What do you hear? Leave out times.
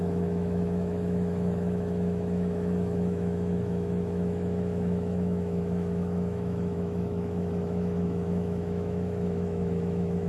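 Boat diesel engine running steadily under way, a constant loud drone that holds the same pitch throughout.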